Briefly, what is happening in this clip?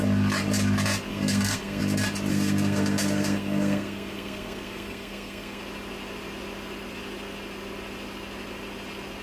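Microwave oven running with a halogen reflector bulb inside.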